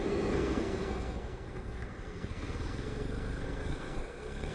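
Yamaha Serow 250's air-cooled single-cylinder engine on the move, with wind noise. The engine note eases down, then climbs again from about three seconds in as the bike accelerates out of a right turn.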